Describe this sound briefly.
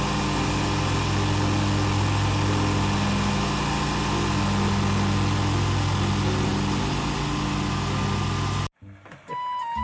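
Zero-turn riding lawn mower engine running steadily.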